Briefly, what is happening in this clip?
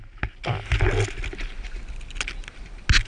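Handling noise from a camera being swung about on a boat.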